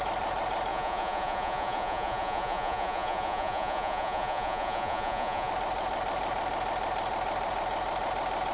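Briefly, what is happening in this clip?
1999 Cummins N14 CELECT Plus 14-litre inline-six diesel engine idling steadily at an even speed.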